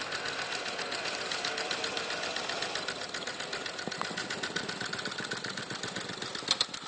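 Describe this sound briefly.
Homemade beverage-can Stirling engine running, its crank linkage and flywheel clattering in a fast, even ticking rhythm as it drives a small generator.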